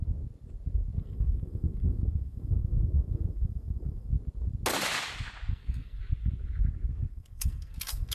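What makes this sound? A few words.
rifle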